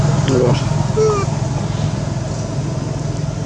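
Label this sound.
vehicle engine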